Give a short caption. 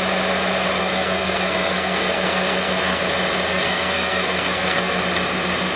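Braud SB53 grape harvester's diesel engine running steadily as the machine harvests along a vine row, a constant droning hum.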